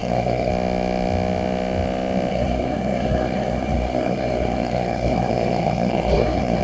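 Steady electrical hum, a buzz of many evenly spaced tones that holds level throughout, over a faint low rumble.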